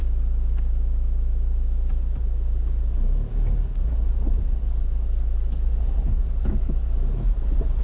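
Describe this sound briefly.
Low, steady rumble of a four-wheel drive's engine heard inside the cabin.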